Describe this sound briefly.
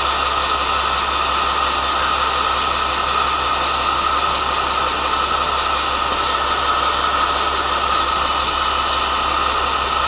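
KiHa 47 diesel railcar's engine idling steadily while the train stands still, heard from inside the carriage as an even, unchanging hum.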